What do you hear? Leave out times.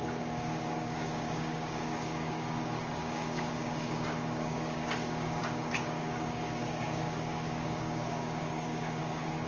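Microwave oven running, a steady hum with several fixed pitches, as it heats plastisol clear coat; a few light clicks now and then.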